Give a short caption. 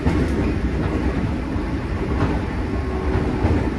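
JR East 205 series 3100-subseries electric commuter train running at speed, heard from inside the passenger car: a steady rumble of wheels on rail with occasional clacks over rail joints and a faint steady whine.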